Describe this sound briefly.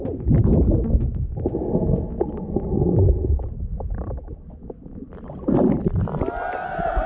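Water sloshing and gurgling around a camera moving through shallow river water, with irregular splashes and knocks.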